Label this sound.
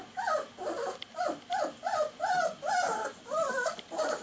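puppy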